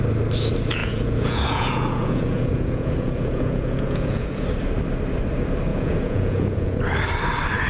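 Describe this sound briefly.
Steady, loud rumble of wind buffeting the microphone over the low, even drone of a Kawasaki Ninja 300 motorcycle engine.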